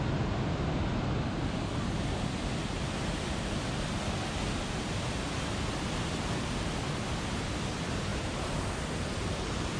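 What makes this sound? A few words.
waterfall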